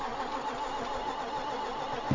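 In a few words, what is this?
snowcat engine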